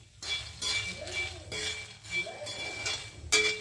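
Metal spatula scraping and clinking against a metal kadhai as fox nuts (makhana) are stirred while roasting in a little oil, in repeated strokes about every half second, some ringing briefly.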